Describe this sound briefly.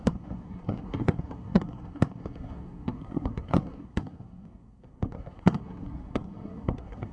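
Fireworks display.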